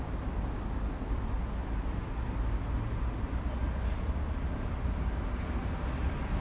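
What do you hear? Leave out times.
City street traffic.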